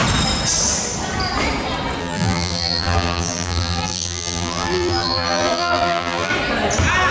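Pickup basketball on a hardwood gym floor: the ball bouncing as it is dribbled, with sneakers squeaking and players' voices, all echoing in the gym.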